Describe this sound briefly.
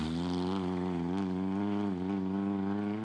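Nissan Sunny rally car engine revving hard under acceleration.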